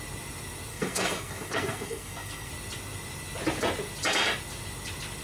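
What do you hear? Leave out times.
A few short knocks and clatters of kitchen handling.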